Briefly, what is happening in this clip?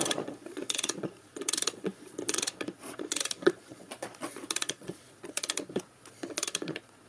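Ratchet of a torque wrench clicking in quick short strokes as a nut on the engine is run down and tightened.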